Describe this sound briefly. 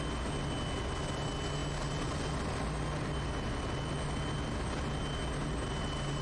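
Quest Kodiak's single-engine Pratt & Whitney PT6A turboprop on final approach.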